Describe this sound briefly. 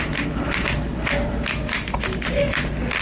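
Moyu YS3 M 3x3 speed cube, freshly set up and lubed, being turned fast by hand during a solve.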